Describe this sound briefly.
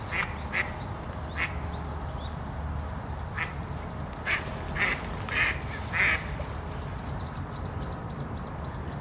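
Mallard quacking under attack by a mink.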